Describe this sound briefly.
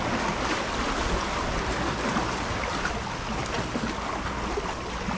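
Sea surf washing steadily against shore rocks.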